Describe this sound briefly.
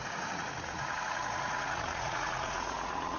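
Mercedes T1 4x4 van's engine pulling up a snowy track, growing louder as it approaches.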